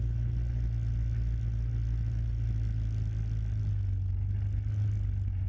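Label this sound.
ATV engine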